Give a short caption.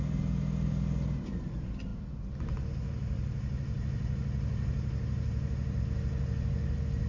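Cat 3126 diesel engine of a Blue Bird FS-65 school bus pulling steadily, heard from inside the cab, its pitch slowly climbing as the bus gains speed.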